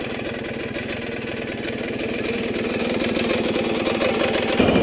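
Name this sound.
dirt bike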